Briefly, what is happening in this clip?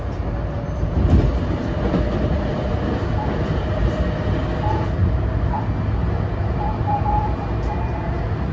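Running sound of a JR West 223 series 2000-subseries train, heard inside motor car MoHa 222-2007: a steady rumble of wheels on rail, with the whine of its Mitsubishi IGBT-VVVF-driven traction motors rising slowly in pitch as the train gains speed.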